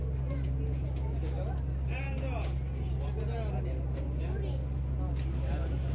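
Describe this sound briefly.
A river passenger launch's engine drones steadily and low while many passengers talk and chatter around it.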